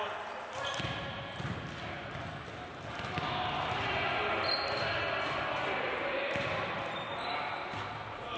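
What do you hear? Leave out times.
Basketballs bouncing repeatedly on a hardwood gym floor and off the rim and backboard during three-point shooting, as a run of sharp thuds that echo around the hall, with voices talking over them.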